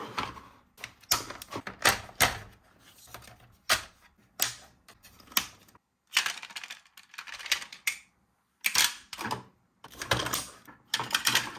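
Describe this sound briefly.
Hard plastic toy race-track pieces being handled and fitted together.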